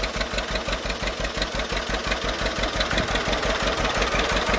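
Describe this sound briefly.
John Deere 630 tractor's two-cylinder engine running steadily at idle, an even, regular beat of firing pulses.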